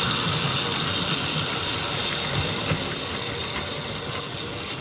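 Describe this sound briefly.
Electric model locomotive, an OO-scale A4 Pacific 'Golden Fleece' pulling a rake of coaches, running round the track: a steady high motor whine with rolling wheel noise.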